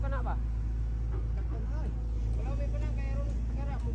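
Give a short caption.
Diesel engine of a Foton crawler excavator running with a steady low drone.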